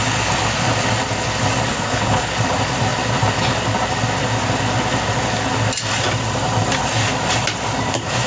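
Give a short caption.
Chicken pieces sizzling in a large aluminium wok, a steady hiss with a low rumble under it, as soy sauce goes into the hot pan.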